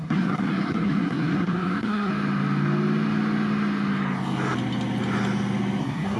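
GAZ-66 truck's engine running at raised revs under load as the truck winches itself through deep mud. The engine picks up just after the start, its pitch sags slowly and then drops lower about four seconds in.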